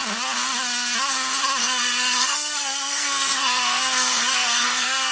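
DeWalt 12V Xtreme brushless reciprocating saw (DCS312) running steadily under load as its metal blade cuts through 1-inch black steel pipe, a steady motor whine whose pitch dips briefly just after it starts.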